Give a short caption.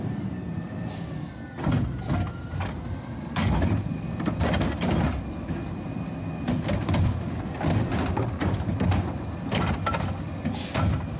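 Garbage truck with a Curotto-Can arm collecting a curbside cart. The diesel engine revs to drive the hydraulics, with rising and falling hydraulic whines.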